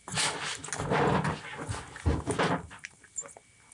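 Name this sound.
puppy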